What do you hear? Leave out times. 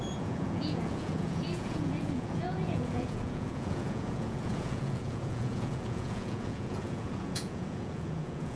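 Inside a Hiroden route bus while it drives: steady engine running and road noise, with a few light clicks and rattles.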